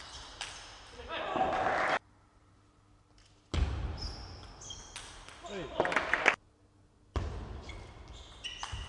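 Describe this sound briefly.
Table tennis rallies in a large hall. The ball clicks rapidly off the bats and the table, and shoes give high squeaks on the court floor. Each rally ends in a loud shout, and the rallies are separated by brief gaps of near silence.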